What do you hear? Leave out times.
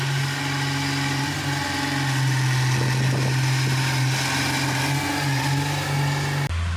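D31 crawler bulldozer's diesel engine running steadily under load as the dozer pushes dirt, a strong low engine drone.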